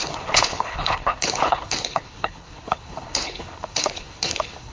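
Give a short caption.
Airsoft rifle fire: sharp clicking shots.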